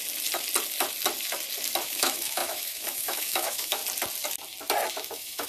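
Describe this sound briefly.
Sliced onion sizzling in hot oil in a small aluminium kadai, stirred with a steel ladle that scrapes and clicks against the pan.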